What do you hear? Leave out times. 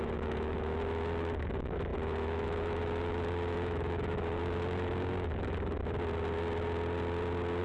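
Compact speedcar engine running hard at high revs, heard loud from the cockpit with road and wind noise.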